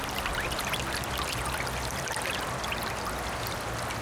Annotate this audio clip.
20211010 RiuBesòsLleraIlla Traffic Nature Water Nice Pleasant Quiet
Urban Ambience Recording at Besòs River by the riverbank, in front of the island, Barcelona, October 2021. Using a Zoom H-1 Recorder.
Nature, Nice, Pleasant, Quiet, Traffic, Water